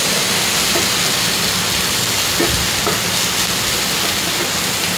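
Onion-tomato masala sizzling steadily in a nonstick pan as a wooden spatula stirs it, with a few faint scrapes of the spatula.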